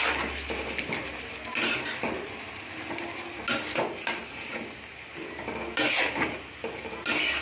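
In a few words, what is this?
spatula in wok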